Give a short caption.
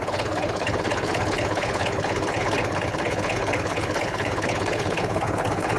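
UTB 650 M tractor's four-cylinder diesel engine running steadily.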